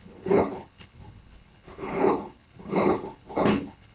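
Fabric scissors cutting through a double layer of silk satin, four separate snips, the last the loudest.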